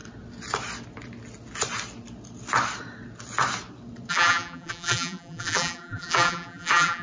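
Chef's knife slicing a green bell pepper into strips on a wooden cutting board: about eleven sharp cuts, each ending as the blade strikes the board, about one a second at first and quickening after the middle.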